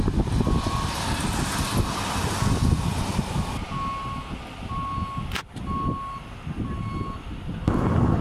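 Reversing alarm on construction plant beeping about once a second, each beep a steady half-second tone, over the rumble of a diesel multiple-unit train passing beneath. A sharp click about five seconds in, and a louder rush of noise near the end.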